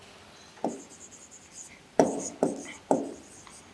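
Pen writing on the screen of an interactive display board: four short strokes and taps of the pen tip, the first about a second in, faint.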